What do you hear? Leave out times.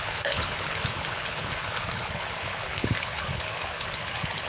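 Napa cabbage sizzling in a hot wok, a steady crackling fry, with a few sharp clicks along the way.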